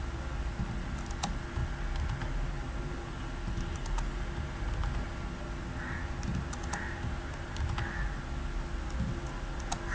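Scattered computer keyboard keystrokes and clicks while text is pasted line by line into a code editor.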